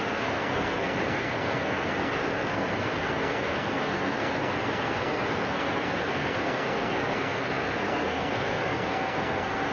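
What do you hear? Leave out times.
Steady running noise inside a British Rail Mk3 passenger coach of a moving HST: wheels rolling on the rails, with a few faint steady whines over the din.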